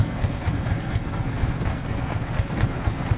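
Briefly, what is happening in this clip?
A sawmill's band saw and the engine that drives it running steadily while a long hardwood plank is ripped: a constant drone with a fast, even beat under a dense, hissing sawing noise.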